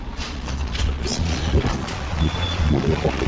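Low rumble of wind and handling noise on a phone microphone as it is carried outdoors, with a few light clicks and knocks from walking.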